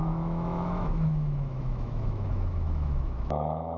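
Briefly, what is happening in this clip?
2014 Fiat 500 Turbo's turbocharged 1.4-litre four-cylinder engine driving hard, its pitch holding, dropping and climbing again several times as the car shifts, slows and accelerates.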